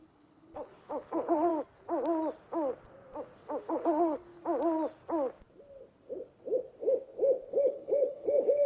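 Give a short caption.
Owl calls from several recordings edited together.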